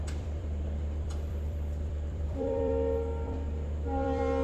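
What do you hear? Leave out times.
Passenger coaches rolling past, their wheels clacking unevenly over rail joints above a steady low rumble.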